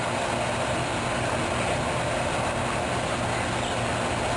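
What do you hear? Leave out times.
Steady outdoor background noise, like distant traffic, with a few faint, brief high bird chirps scattered through it.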